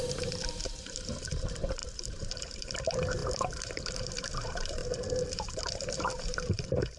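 Underwater sound picked up by a camera below the surface: a steady low rumble of moving water with many scattered crackles and clicks, a faint steady hum, and a couple of louder knocks near the end.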